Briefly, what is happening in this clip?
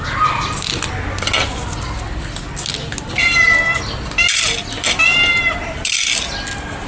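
Calico cat meowing again and again, short calls that bend in pitch, which the feeder takes as a sign it is hungry. Sharp clicks come between the calls.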